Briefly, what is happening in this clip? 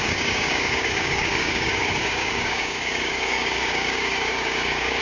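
Junior Peterson swingblade sawmill running steadily, its engine driving a planer blade across the face of a wet hardwood slab.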